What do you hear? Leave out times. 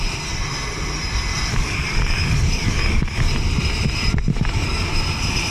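Twin jet engines of an F/A-18 running at the catapult, a loud steady jet noise.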